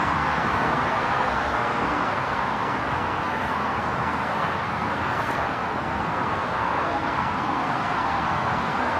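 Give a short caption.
Steady hum of road traffic, swelling and easing slowly as vehicles pass.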